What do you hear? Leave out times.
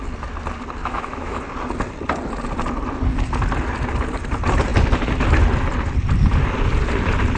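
Mountain bike rolling fast down a dry dirt trail: tyres crunching over loose ground and the bike rattling over bumps, under a heavy low rumble on the microphone.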